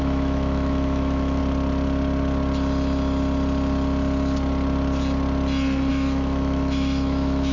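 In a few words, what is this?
chipper engine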